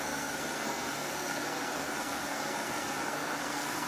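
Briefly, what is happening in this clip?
Small farm tractor's diesel engine running steadily under load, driving a rotary water-channel digging head through the paddy mud.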